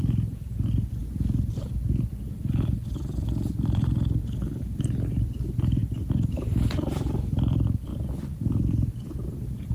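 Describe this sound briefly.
Savannah cat purring continuously, a low pulsing rumble close to the microphone.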